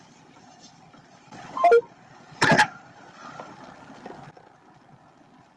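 Steady hiss of a recorded phone line, broken by two short loud sounds about one and a half and two and a half seconds in, the second the louder.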